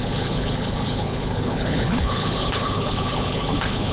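Red curry paste frying and sizzling in coconut cream in a wok over high heat, stirred with a spatula, with a few faint clicks about a second apart and a low steady hum under it.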